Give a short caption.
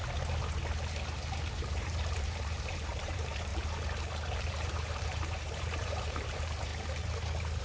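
Koi pond water feature running: water trickling and splashing steadily into the pond, with a steady low hum underneath.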